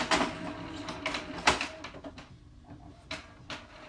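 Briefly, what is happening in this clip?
Epson Stylus Photo P50 inkjet printer starting a photo print.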